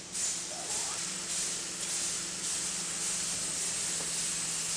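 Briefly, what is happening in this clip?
Case-packing machinery on a bottle packaging line running: a loud, steady hiss over a low hum.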